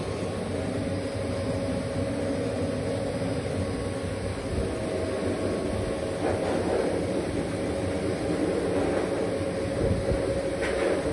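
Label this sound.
water spray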